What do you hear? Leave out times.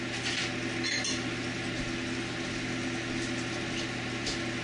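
Steady low electrical hum with scattered light clicks and clinks of small hard objects being handled.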